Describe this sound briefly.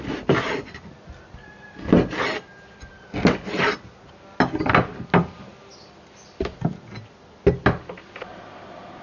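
Food-preparation handling noises.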